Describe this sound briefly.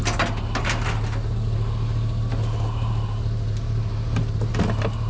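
Chevrolet pickup truck's engine idling steadily.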